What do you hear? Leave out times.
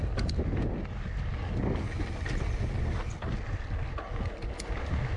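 Mountain bike riding down a dirt trail: a steady low rumble of wind on the action camera's microphone and tyres rolling over the ground, with a few sharp clicks from the bike.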